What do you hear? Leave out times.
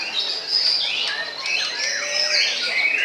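White-rumped shamas (murai batu) singing in competition cages: a dense, unbroken stream of overlapping whistles, chirps and trills.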